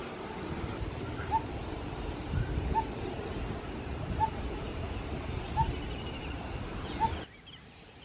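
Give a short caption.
Outdoor natural ambience from several spliced field recordings. First comes a low wind rumble with a regular faint call.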